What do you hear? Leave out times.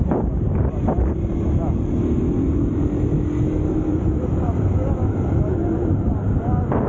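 Honda XR 200's single-cylinder four-stroke engine running under way, its pitch rising and falling with the throttle, under heavy wind rush on the microphone.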